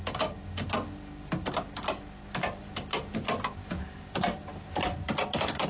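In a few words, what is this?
computer keyboard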